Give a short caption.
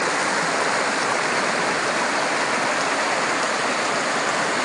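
Shallow mountain stream running over rocks and pebbles, a steady rushing of water that does not change.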